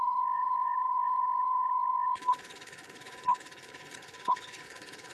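Steady test tone under colour bars, cutting off suddenly about two seconds in. Then a film-leader countdown: short beeps once a second, four of them, over a faint hiss and a faint steady lower tone.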